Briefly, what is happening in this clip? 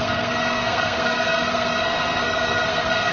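LG V194H DVD/VCR combo's tape transport fast-winding a T-120 VHS cassette from reel to reel. It makes a steady mechanical whine of several tones over a whirring hiss.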